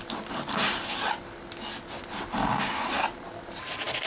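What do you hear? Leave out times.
Kitchen utensils and containers being handled: a string of small clicks, taps and scrapes over a faint steady hum.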